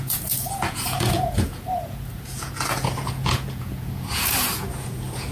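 A paperback picture book being opened and its pages handled: a few soft taps and clicks of the card cover and paper, then a brief rustle of paper about four seconds in.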